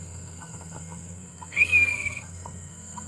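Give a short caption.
White-breasted waterhens (wak-wak birds) calling.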